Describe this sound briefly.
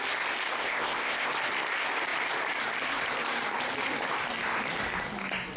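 Audience applauding.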